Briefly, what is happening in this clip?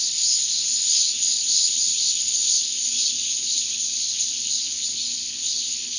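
Cicadas singing in a dense, steady chorus of high-pitched buzzing.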